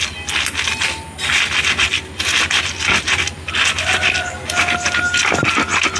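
A stone pestle crushing and grinding fresh chilies, shallots and tomato against a stone mortar (ulekan and cobek) for sambal terasi. It makes irregular crunching and scraping with clicks of stone on stone, and two sharper knocks near the end.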